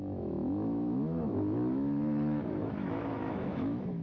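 Suzuki LTR 450 quad's single-cylinder four-stroke engine revving under acceleration, its pitch climbing and dipping as the throttle is worked, loudest through the middle and easing off about two and a half seconds in.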